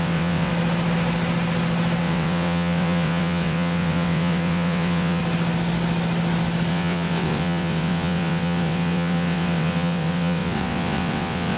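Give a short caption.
A fire engine's motor running steadily at a working fire, a loud, even hum.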